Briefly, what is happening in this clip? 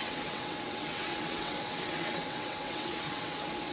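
Palm oil screw press running as it squeezes oil from palm fruit pulp: a steady mechanical drone and hiss with a constant high whine over it.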